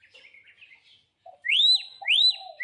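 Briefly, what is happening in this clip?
Common hill myna calling.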